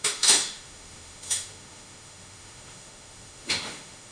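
Kitchen utensils being handled around a stone mortar: four short knocks and clatters, two close together about a quarter and half a second in (the second the loudest), another a second later, and a last one near the end.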